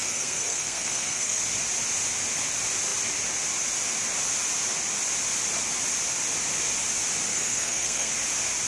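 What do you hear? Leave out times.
Steady hiss of water jets spraying in an automatic car wash tunnel.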